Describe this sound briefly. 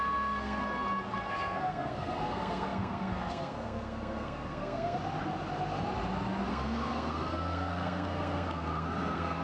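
SANY reach stacker working a shipping container.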